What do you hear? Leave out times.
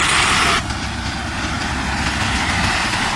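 Tractor diesel engine running with a front-mounted reaper cutting through standing wheat, growing louder as it draws near.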